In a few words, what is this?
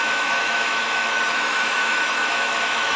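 pipe threading machine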